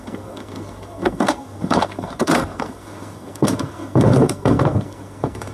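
Several sharp knocks on a front door, about half a second apart, then the latch and handle rattling as the door is opened about four seconds in.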